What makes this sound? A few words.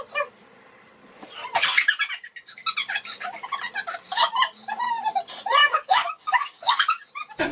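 laughter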